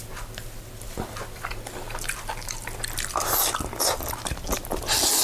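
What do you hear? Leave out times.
Close-miked eating sounds of a person eating pasta: irregular chewing and biting.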